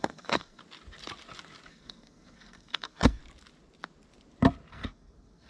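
Wooden boards being handled and laid over a dugout's entrance hatch. A quick run of crackling clicks and crunches comes first, then two heavy wooden thuds about a second and a half apart, with a few lighter knocks in between.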